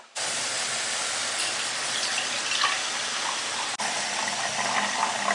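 Cooking water from boiled red cowpeas poured in a steady stream from a steel pan into a steel bowl, splashing into the liquid already pooled there.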